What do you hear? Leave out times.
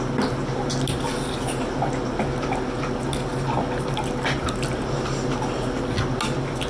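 A person chewing soft, cheese-sauced vegetables close to the microphone, with scattered wet clicks and smacks of the mouth, over a faint steady hum.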